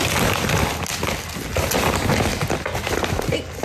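Tissue paper and a paper gift bag crinkling and rustling in quick, irregular bursts as a dog roots into the bag with its nose and a hand pulls the tissue apart.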